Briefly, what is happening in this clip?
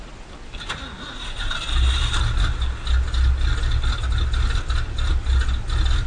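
1979 Ford Bronco's cold V8 engine running.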